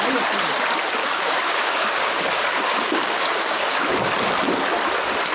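Steady rushing and splashing of water in a small rocky creek, close to the microphone. A faint voice is heard briefly at the very start.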